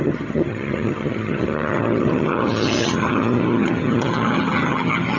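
A low, steady engine hum sets in about halfway through and keeps on, growing a little louder.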